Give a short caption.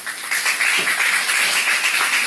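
Audience applauding, a dense patter of many hands clapping that slowly fades.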